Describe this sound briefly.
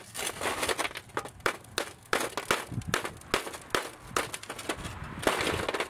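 Small mallet tapping and cracking a fired ceramic shell mold off a bronze casting, in quick runs of sharp taps, with shards breaking away and clinking onto an aluminium sheet tray. This is the knockout of a lost-wax-style shell mold after the pour.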